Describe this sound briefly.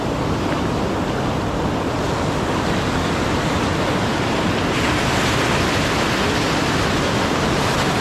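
Ocean surf breaking and washing up a sandy beach.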